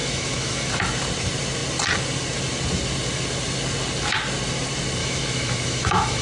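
Knife cutting into a green bell pepper on a cutting board: four separate sharp knocks as the blade slits the pepper and meets the board.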